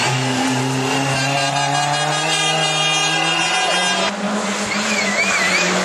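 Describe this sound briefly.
Rally cars driven hard through forest-stage bends, their engines revving loudly.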